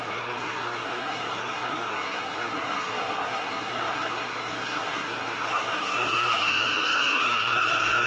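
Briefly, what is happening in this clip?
New York City subway train standing at the platform, its onboard equipment giving a steady hum with a low drone.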